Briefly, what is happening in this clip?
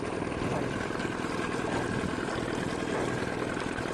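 1996 Mercury 9.9 hp four-stroke outboard motor idling steadily in neutral.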